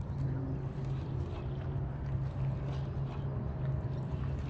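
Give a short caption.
A boat motor running at a steady low hum, with faint scattered ticks over it.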